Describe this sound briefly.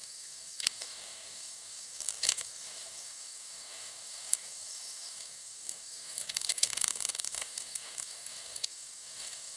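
Scattered clicks, ticks and crackles of robot parts, screws and tools being handled at a workbench, sped up and raised in pitch by a 50x time-lapse.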